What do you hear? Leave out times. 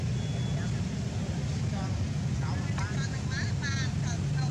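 Steady low rumble throughout, with short high-pitched squeaking calls from the macaques several times.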